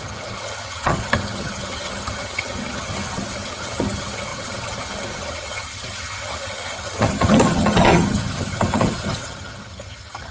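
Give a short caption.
Shrimp simmering in garlic-butter sauce in a pan, with a steady sizzle.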